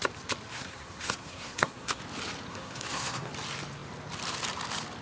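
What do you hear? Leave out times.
Food-prep handling at a fried-snack stall.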